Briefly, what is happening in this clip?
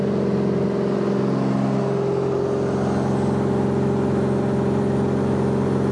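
1948 Ryan Navion's single piston engine and propeller running steadily in flight, heard from inside the cabin.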